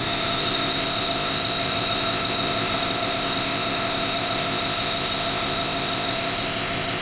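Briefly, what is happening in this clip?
Cabin noise of a Cessna T182T Skylane in flight.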